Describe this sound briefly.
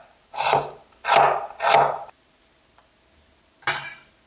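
Kitchen knife slicing a raw apple into thin slices on a wooden cutting board.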